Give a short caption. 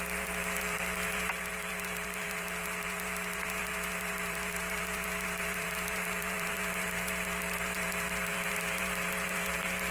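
Steady hiss and hum of an Apollo air-to-ground radio channel, broken by three short clicks.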